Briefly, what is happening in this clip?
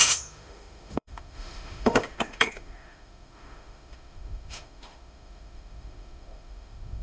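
Hand tools working on a lawnmower's metal handlebar to free its control cable: scattered small metal clicks and clinks of pliers and a screwdriver.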